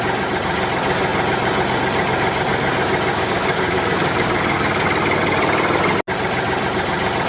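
A tractor engine running steadily at idle, cut off for an instant about two-thirds of the way through.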